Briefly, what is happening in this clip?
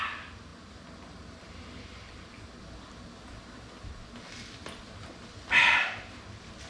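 A man drinking beer from a can.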